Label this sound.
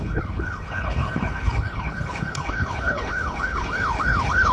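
siren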